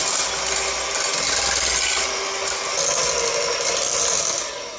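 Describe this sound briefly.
Electric mixer whipping liquid cream into chantilly.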